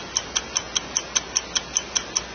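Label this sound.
stopwatch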